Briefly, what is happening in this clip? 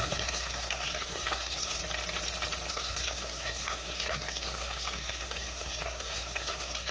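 Salmon ends frying in hot oil in a pot, a steady sizzle with constant crackling spatter.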